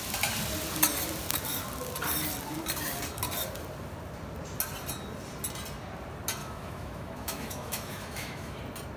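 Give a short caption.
Garlic fried rice with egg sizzling on a steel teppanyaki griddle while metal spatulas scrape, tap and clack against the steel, gathering the rice and scooping it into a pot.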